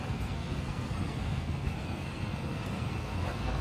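Steady low rumble of urban street background noise, with nothing standing out.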